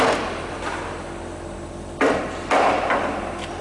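Hammer blows on a steel punch held against a riveted aluminium Lancaster wing rib, working to free a stuck bolt. There are three sharp metallic strikes, one just after the start and two close together about two seconds in, with a few lighter taps between them.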